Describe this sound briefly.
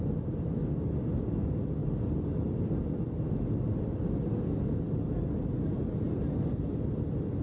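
Airbus A321 cabin noise in flight: a steady, deep roar of the jet engines and the rushing air, heard inside the cabin by a window seat.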